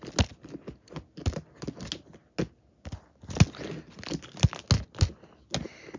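Hard plastic animal figurines clacking and knocking against each other and scuffing on carpet in a mock fight: an irregular run of sharp clacks and thuds. A breathy whisper near the end.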